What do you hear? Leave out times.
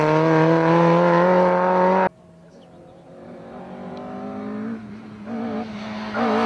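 Small front-wheel-drive rally cars, among them Peugeot 106s, driven flat out one after another: engines revving hard and climbing through the gears, with throttle lifts and quick blips on downshifts for the bends.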